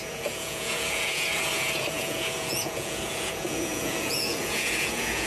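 Vacuum cleaner running steadily, with a constant hum under its noise, while a canary gives three short chirps.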